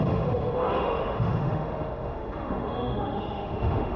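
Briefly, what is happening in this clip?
A ball bouncing on a hardwood gym floor.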